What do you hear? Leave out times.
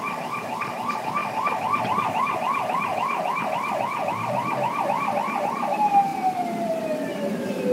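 A faint siren.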